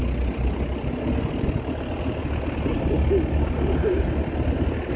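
Safari jeep's engine running as it drives over sand dunes, a steady low rumble with rushing noise over it.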